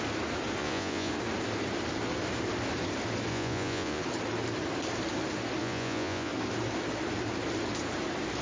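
Heavy rain falling steadily on a pergola roof and garden foliage, an even hiss with a few separate drops ticking through it.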